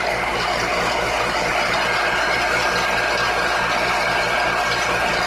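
Pacific Hydrostar 1 HP electric well water pump running steadily after priming, its motor giving an even hum.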